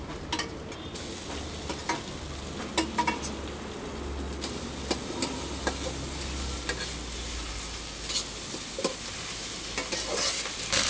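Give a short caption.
Sliced garlic, onion and dried red chilies sizzling as they fry in oil in a steel wok, with a metal spatula stirring and scraping against the pan in frequent sharp clicks.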